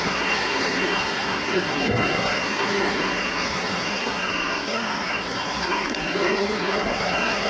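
Steady blower-like machine drone with a low hum and a faint high whine running under it, and a single short thump about two seconds in.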